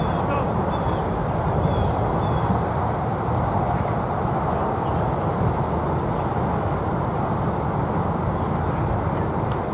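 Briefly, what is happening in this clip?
Steady outdoor background noise with a low rumble, no voices or game sounds standing out.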